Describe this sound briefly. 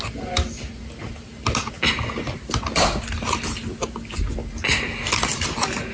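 Irregular light clicks, ticks and scrapes of a screwdriver's metal tip working at the plastic housing of a Wheelock Exceeder fire-alarm strobe, prying it open.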